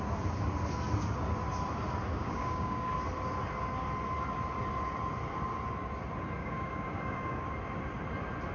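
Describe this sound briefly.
MTR M-train electric multiple unit running through a tunnel, heard inside the car as a steady rumble of wheels on rail.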